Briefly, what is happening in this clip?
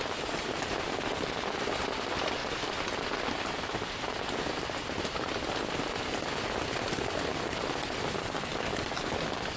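Heavy rain drumming on a tent, heard from inside: a dense, steady mass of countless drop hits that keeps on without let-up.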